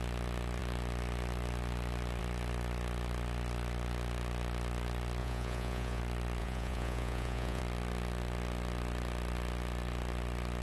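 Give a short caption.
Steady electrical hum with a buzz of overtones and a faint hiss, unchanging throughout: noise on the soundtrack of a recording with no spoken audio.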